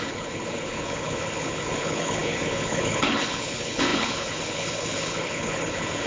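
Württemberg T3 0-6-0 steam tank locomotive starting away slowly with its train: a few separate exhaust chuffs at uneven intervals, and a loud hiss of steam from about three and a half to five and a half seconds in.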